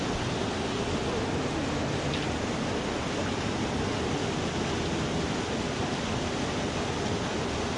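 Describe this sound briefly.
Steady rush of water pouring out of a concrete drainage culvert and splashing into the pool below.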